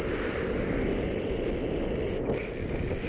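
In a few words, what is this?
wind noise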